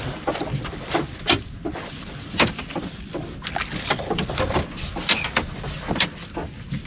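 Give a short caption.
A fishing net being hauled by hand into a small open boat: irregular sharp knocks and taps as the net and its catch come over the side and against the hull.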